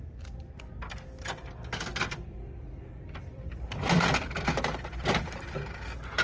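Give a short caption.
Bandai gachapon capsule machine being worked by hand: ratchet clicks of its crank turning.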